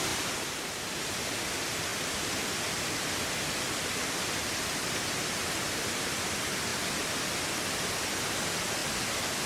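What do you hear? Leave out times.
Small waterfalls cascading over rocks into a pool.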